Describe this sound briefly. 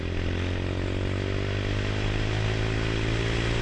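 Lexmoto Tempest GT 125's single-cylinder four-stroke engine under way, its pitch climbing through each gear and dropping back at the shifts, several times over.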